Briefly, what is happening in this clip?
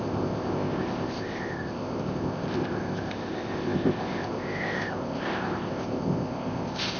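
Breath blown in short bursts onto a smouldering tinder nest of paper tissue, lit from char cloth, to coax it into flame.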